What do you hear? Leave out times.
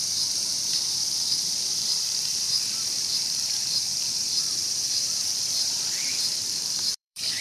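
Steady high-pitched buzzing of a cicada chorus.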